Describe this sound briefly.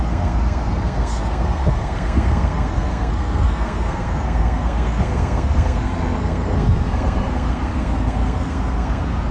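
Steady low rumble of road and engine noise inside a car's cabin at freeway speed.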